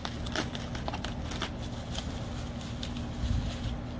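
Knife blade cutting and prying at a polystyrene foam packing insert: a few sharp cracks and clicks in the first second and a half, over a low steady rumble.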